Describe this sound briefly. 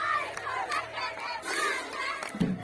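A group of women singing and calling out together in a Bihu chorus, many voices at once.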